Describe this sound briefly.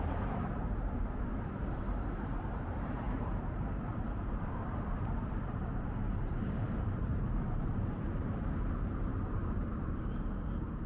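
Steady road traffic on a city street, with cars passing.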